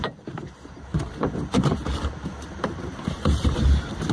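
Handling noises from a person climbing into a car's driver seat: scattered knocks and clicks with rustling, some seven or eight distinct taps and bumps over a low rumble.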